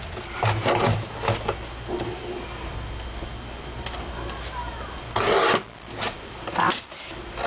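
Metal compass point drawn along a ruler, scoring the paperboard of a milk carton: several short scraping strokes, with a pause in the middle and another longer stroke about five and a half seconds in.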